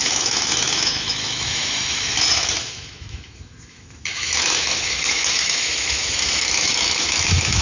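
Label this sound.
cicada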